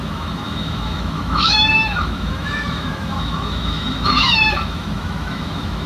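Cat meowing in high-pitched calls: two clear meows about two and a half seconds apart, with a fainter short one between them.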